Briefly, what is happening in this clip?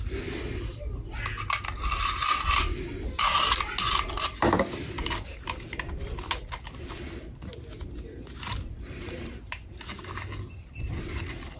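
A blade cutting through tangled hair on a vacuum brush roll and the hair being pulled and torn free, in short irregular rasping strokes.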